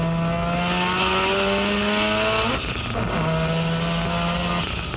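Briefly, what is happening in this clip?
Mazda RX-7 FD3S race car's rotary engine heard from inside the cockpit under hard acceleration. Its pitch climbs steadily and drops briefly at gear changes.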